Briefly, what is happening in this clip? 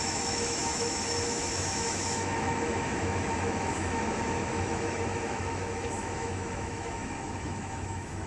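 Monte Generoso electric rack-railway car running uphill, heard from inside the passenger car with its windows open: a steady running noise and hum.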